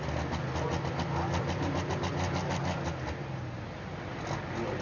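John Deere Pro Stock pulling tractor's turbocharged diesel engine running at low revs, not yet at full throttle. Its deep, rapidly pulsing sound eases off about three and a half seconds in.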